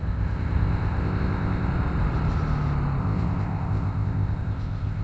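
KTM 200 Duke's single-cylinder engine running at a steady cruise of around 60 km/h, with heavy wind rush on the chest-mounted microphone.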